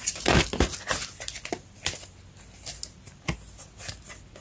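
Oracle cards being shuffled and handled: a quick flurry of card flicks and rustles in the first second, the loudest about half a second in, then a few scattered single snaps.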